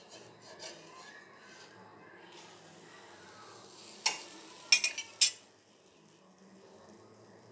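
Metal spatula scraping on a flat black griddle (tawa) under pancakes, with four or five sharp metal clinks against the pan between about three and a half and five and a half seconds in.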